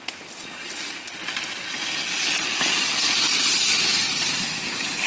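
Rush of a mountain bike descending fast on an action camera: tyre and wind noise builds to a peak midway and eases off. A short, loud burst comes near the end.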